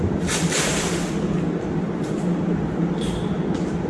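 Masking tape pulled off its roll with a short rasping rip about half a second in, followed by a few faint clicks and crinkles as the strip is handled, over a steady low hum.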